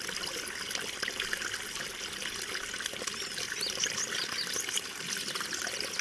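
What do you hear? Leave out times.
Running water trickling and splashing steadily, a bright, even splashing with no pauses.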